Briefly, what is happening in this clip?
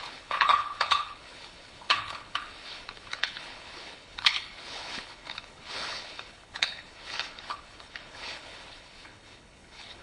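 Steel timing chain clinking and rattling in irregular short spells as it is handled and fed around the sprockets and guides of a Mercedes M113 V8.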